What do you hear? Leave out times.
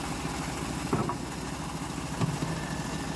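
Homemade bandsaw ripping teak planks lengthwise, its drive running steadily throughout. A high cutting hiss comes in for several long stretches as boards are fed through the blade, dropping away briefly between passes.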